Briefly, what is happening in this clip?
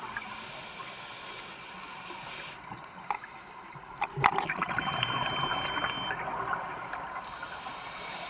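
Scuba regulator breathing heard underwater.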